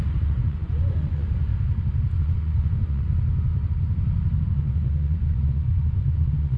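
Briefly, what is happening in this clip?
Side-by-side UTV engine running steadily at low speed, a low even drone, heard from on board the vehicle.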